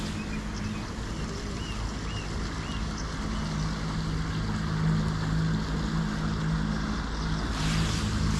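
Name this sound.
boat engine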